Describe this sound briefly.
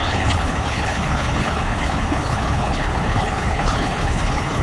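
Fire engine's diesel engine idling.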